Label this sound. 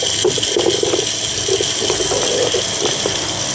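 electric motor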